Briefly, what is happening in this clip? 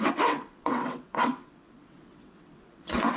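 A knife slicing cherry tomatoes in half on a plastic cutting board: a series of short cutting strokes, often in pairs.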